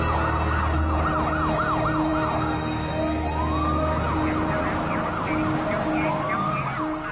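Several emergency-vehicle sirens sounding over one another. A fast yelping cycle runs for about three seconds, then slower rising-and-falling wails come twice, over a low rumble that fades out partway through.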